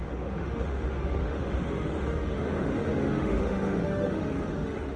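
City street traffic noise: a steady low rumble of vehicles that grows a little louder in the middle and eases near the end.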